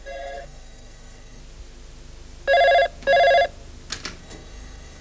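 Telephone ringing in a double-ring cadence: a faint double ring at the start, then a louder double ring about two seconds in. A couple of faint clicks follow.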